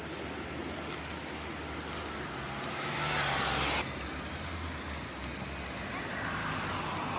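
Street traffic: a steady low rumble of passing cars, with a louder rush about three seconds in that cuts off abruptly.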